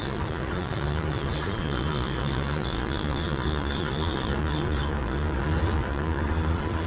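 Steady low rumble with a constant hiss over it, with no distinct knocks or clicks; the rumble swells a little past the middle.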